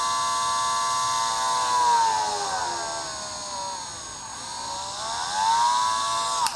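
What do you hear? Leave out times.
Handheld electric rotary tool working a small piece held in the fingers.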